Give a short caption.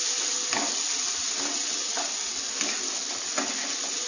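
Boiled moong dal sizzling as it fries in oil with tomatoes and spices in a non-stick wok, stirred and scraped with a wooden spatula.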